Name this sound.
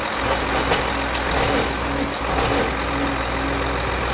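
engine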